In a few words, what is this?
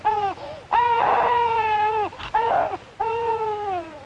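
baby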